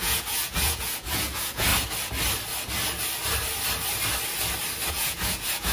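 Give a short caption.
Stiff-bristled scrub brush scrubbing a boat's textured non-skid deck in rapid back-and-forth strokes, working adhesive remover into spray-adhesive residue.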